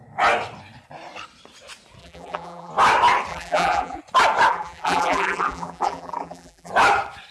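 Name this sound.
dog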